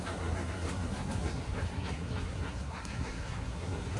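A dog panting close by, quick steady breaths, over a steady low hum.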